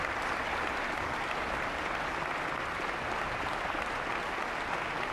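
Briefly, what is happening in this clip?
Audience applauding steadily.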